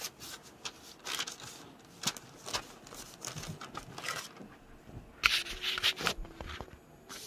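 Microfiber towel rubbing over butcher paper laid on a freshly heat-pressed transfer: faint, irregular rustling and crinkling strokes of cloth on paper, louder for a moment past the middle.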